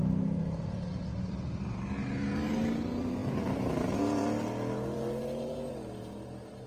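A car's engine accelerating away, its pitch climbing, breaking off briefly about three and a half seconds in and climbing again, then dropping and fading as the car pulls off.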